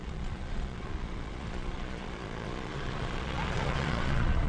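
Steady low rumble of wind and riding noise on a bike-mounted camera, swelling about three and a half seconds in as a motor vehicle passes close by and then easing.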